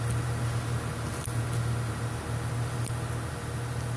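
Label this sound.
click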